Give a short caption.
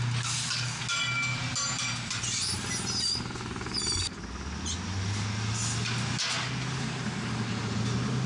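Heavy log loader's engine running and revving up and down as its grapple works logs, with repeated sharp knocks and clanks of wood and metal.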